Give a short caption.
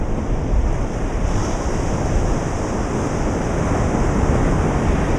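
Ocean surf: waves breaking and washing ashore in a continuous rush that gently swells and eases.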